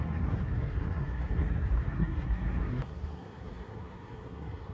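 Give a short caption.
Steady road noise inside a moving car's cabin, a low rumble.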